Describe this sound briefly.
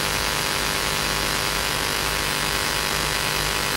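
Steady recording hiss with an electrical mains hum and several steady buzzing tones, unchanging throughout, with no speech coming through.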